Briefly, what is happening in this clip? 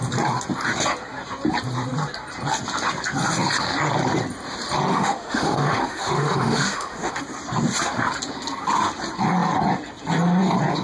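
Dogs play-fighting, growling in short irregular bursts throughout.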